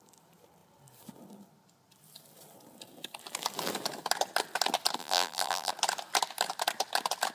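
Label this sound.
applause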